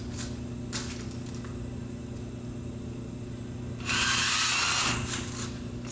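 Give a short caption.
Hand tools and metal bicycle parts clinking and rattling in scattered clicks and short clusters.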